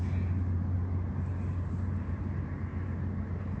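A low, steady rumble with nothing else distinct in it.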